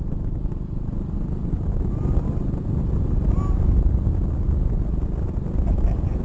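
Wind rumbling over the microphone on a moving motorbike, with the engine running steadily underneath.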